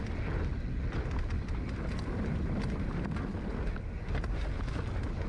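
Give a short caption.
Wind buffeting the microphone over the rumble of a 2021 Giant Trance X 29 full-suspension mountain bike's tyres on a dirt trail, with many quick clicks and knocks of the bike rattling over rough ground.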